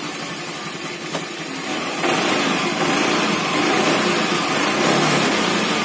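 Automatic scooter engine and CVT running at idle, then revved up and held at higher revs for a few seconds before easing back, running much better on newly replaced CVT rollers.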